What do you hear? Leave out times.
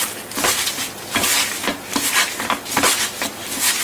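Gloved hands tossing raw chicken pieces through flour in a stainless steel tray.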